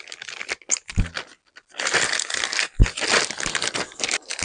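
Plastic packaging crinkling and tearing as a shipping bag is opened by hand, dense crackling from about two seconds in, with a sharp thump about three seconds in.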